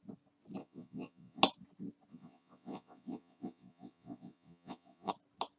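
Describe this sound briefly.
Knife cutting through a crisp breaded chicken cutlet.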